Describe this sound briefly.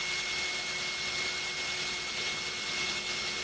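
Cordless drill running steadily, grinding a hole into a glass bottle with a tubular bit while a stream of water pours over the cutting spot, with a constant thin whine over an even hiss.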